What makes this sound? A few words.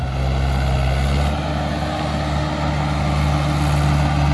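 tractor engine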